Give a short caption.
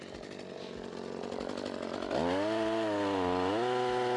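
Chainsaw cutting through a cedar log, its pitch sagging and recovering as the chain loads in the wood.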